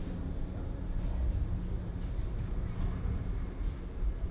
Ln., Sec., Mingzhi Rd., Taishan Dist. - Walking in the alley
alley, Traditional market, Traffic sound
Taishan District, 明志路三段182巷34號